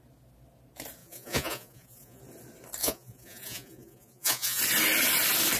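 Paper packaging being opened: a few light rustles and taps, then a long tearing sound of about a second and a half near the end.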